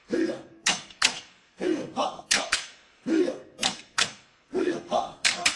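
Sharp knocks in a repeating rhythm, mostly in pairs about every one and a half seconds, with short voice-like sounds between them.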